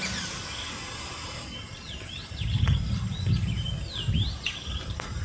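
Wild birds calling in woodland: short, quickly rising and falling notes and fast repeated chirps over a steady outdoor background. A few low rumbles come in the middle, and there is one sharp click near the end.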